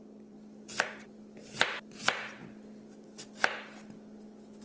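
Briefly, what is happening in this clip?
A long, irregular series of sharp knocks and clacks, about twenty in all, some in quick pairs, with a short ringing after each.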